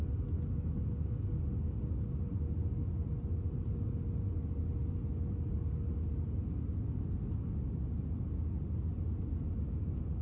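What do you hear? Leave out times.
Steady low rumble of engine and airflow noise inside the cabin of an Airbus A320-232 airliner, heard from a window seat, with a faint steady hum above it.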